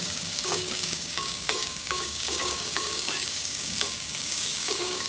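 Hot oil in a kadai sizzling quietly as water is poured over frying raw mango pieces, with a steady hiss and a scatter of small pops and bubbling plinks.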